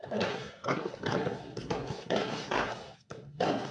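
Large fabric shears cutting through a paper sewing pattern: a steady run of snips, about two a second.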